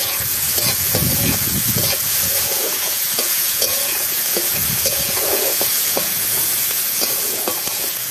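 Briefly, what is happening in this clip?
Sliced onions, capsicum and chillies sizzling in oil in a metal kadai while a metal spatula stirs and scrapes them.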